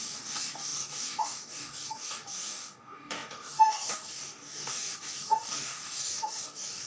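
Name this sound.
blackboard erasing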